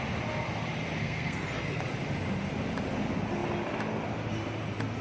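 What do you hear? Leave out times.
Street traffic noise: a jeepney and motorcycles running past on the road, a steady loud rumble.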